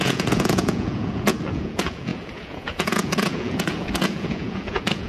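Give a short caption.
Fireworks display: aerial shells bursting in a continuous barrage, many bangs in quick succession over a steady low rumble.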